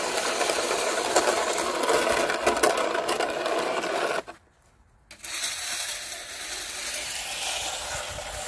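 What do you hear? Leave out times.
Plastic snow shovel scraping over a snowy asphalt driveway.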